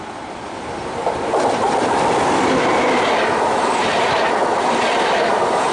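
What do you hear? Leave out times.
A passenger train passing close by on the rails.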